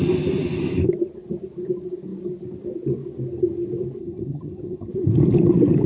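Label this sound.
breathing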